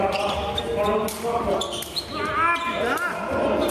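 Several people talking and calling out, echoing in a large sports hall, with a few sharp knocks on the court floor.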